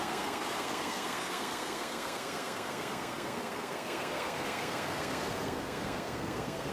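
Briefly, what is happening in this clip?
Sea surf washing up a sandy beach: a continuous rush that swells louder with each incoming wave.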